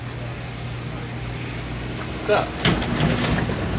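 A steady low machine hum, like a motor running, stopping a little before the end, with short voices near the end.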